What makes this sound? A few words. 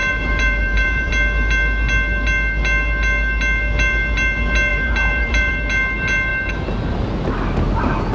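train bell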